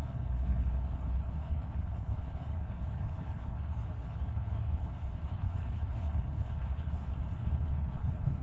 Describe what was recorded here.
Open air sculpture park in Antalge village. There is a large exposition of large metal sculptures and instaliations. Now you can visit and listen art. Multichanel recording using geophone, contact microphones and electromagnetic antenna Ether.